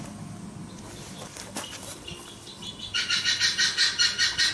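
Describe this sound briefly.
A few faint clicks of small plastic pipe fittings being handled.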